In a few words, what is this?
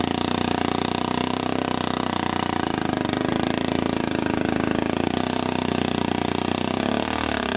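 ATV engine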